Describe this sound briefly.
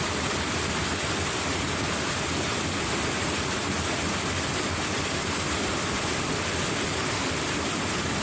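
A small cascade on a rocky mountain stream: a steady, loud rush of white water pouring over boulders.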